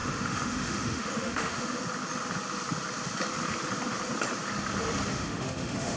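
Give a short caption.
Kobelco SK75 mini excavator's diesel engine running steadily with a high whine, while its steel bucket digs into rocky soil with a few sharp clanks and knocks.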